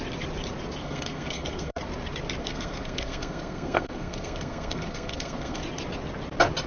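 Vegetable peeler scraping the skin off taro root in quick, faint, irregular strokes, with a few sharper clicks: one about three and a half seconds in and a couple near the end.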